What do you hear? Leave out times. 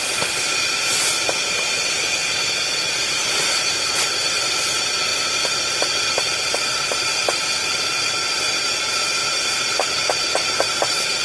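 Steady hiss of a chrome pressure lantern burning.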